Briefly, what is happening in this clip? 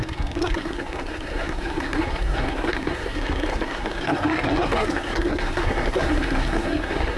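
Scott Genius mountain bike ridden down a dirt singletrack: tyres rumbling over the dirt and roots, with the chain and frame rattling and clicking over bumps and a steady hum underneath.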